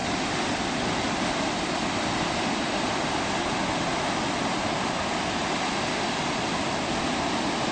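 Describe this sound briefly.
Ocean surf breaking and washing up a sandy beach: a continuous, loud rush of water that eases slightly now and then.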